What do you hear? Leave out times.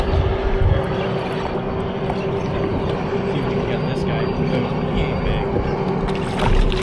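Wind and water noise around a bass boat, with a steady hum throughout.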